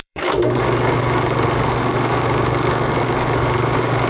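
A short loud burst of sound cuts off just after the start; then, about half a second in, a steady low hum with a fast, even mechanical rattle and hiss sets in and holds.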